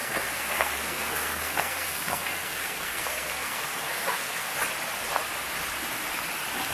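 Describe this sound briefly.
A shallow, rocky forest stream babbling steadily.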